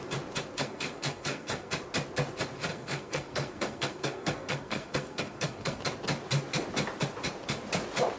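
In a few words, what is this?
tamping stick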